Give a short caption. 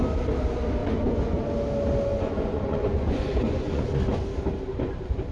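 Seibu 2000 series electric train running: a steady whine whose pitch slowly falls as the train slows, over a low rumble, with the wheels clicking over rail joints.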